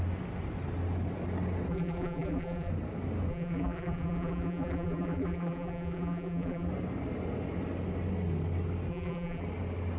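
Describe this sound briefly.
Steady jet aircraft noise on the airport apron beside a parked Boeing 737-800: a low rumble under a faint, high, constant whine.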